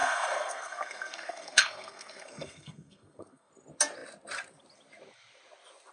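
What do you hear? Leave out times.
Water poured from an enamel bucket into a large aluminium pot.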